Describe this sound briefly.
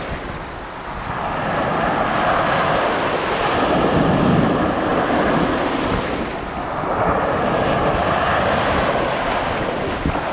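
Sea waves breaking and washing ashore.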